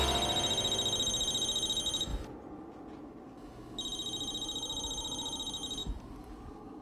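Telephone bell ringing twice, each ring about two seconds long with a pause of under two seconds between.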